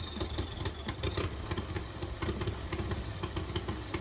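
Turbocharged Harley-Davidson 1200 V-twin, converted to fuel injection, running near idle on a rough first guess-and-check tune, its beat uneven and punctuated by irregular sharp pops. A high thin whine rides over it and steps up in pitch about one and a half seconds in.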